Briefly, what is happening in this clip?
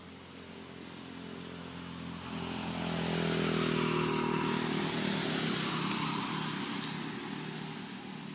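A motor vehicle passes by.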